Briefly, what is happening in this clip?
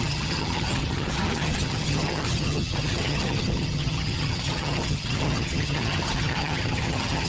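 Mountain bike descending a trail at speed, with wind buffeting the microphone as a steady loud rumble. Short knocks and rattles from the bike over rough ground run through it.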